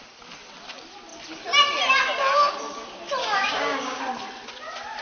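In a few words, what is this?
children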